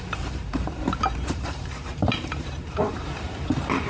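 Light clicks, clinks and rustles of small wrapped ornaments and packing material being handled and unwrapped, with a sharper click about two seconds in and another near the end.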